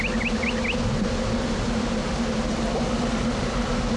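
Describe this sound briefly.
A flying insect buzzing, a steady hum whose pitch wavers and swoops as it moves about.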